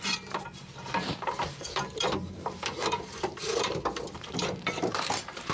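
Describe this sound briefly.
Irregular metallic clicks, rattles and clanks of hand work under a car, as a steel parking brake cable is worked out of its clamps.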